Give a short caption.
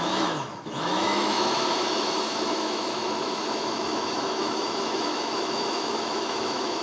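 Electric blender running steadily, puréeing a minced-meat and cream soup.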